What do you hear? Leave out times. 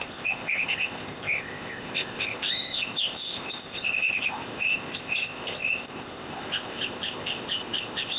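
Small birds chirping and trilling: short high chirps and quick trills of evenly repeated notes, coming in clusters with short pauses between them.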